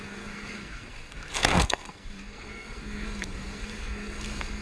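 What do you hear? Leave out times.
Jet ski engine running at speed over a steady wash of water and spray.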